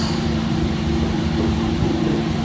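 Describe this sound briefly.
Steady mechanical hum with two steady tones. Over it come a few sharp golf club strikes on balls at a driving range.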